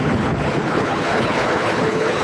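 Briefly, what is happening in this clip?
Twisted Cyclone roller coaster train rolling along its steel track at close range, its wheels making a steady rumble and clatter.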